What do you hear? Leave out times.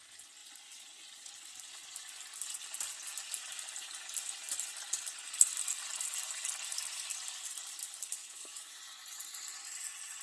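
Open wood fire burning under a large cooking pot: a steady faint hiss with scattered sharp crackles and pops.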